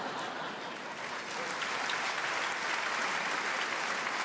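Theatre audience applauding and laughing after a punchline, the applause growing louder over the first two seconds and then holding steady.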